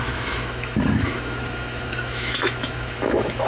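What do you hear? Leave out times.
A few faint, brief clicks and soft mouth sounds over a low steady hum, from someone tasting root beer from a glass bottle.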